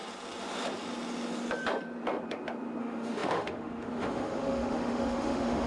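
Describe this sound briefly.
Forestry harvester working a Lako harvesting head: a steady machine hum.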